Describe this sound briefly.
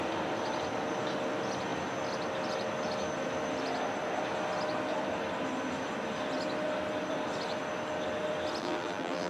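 Elevated subway train of stainless-steel cars running on curved el track: a steady rumble and rattle of wheels on the rails, with a faint steady whine.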